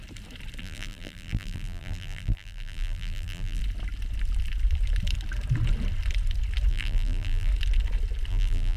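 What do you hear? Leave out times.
Underwater sound from an action camera in its waterproof housing.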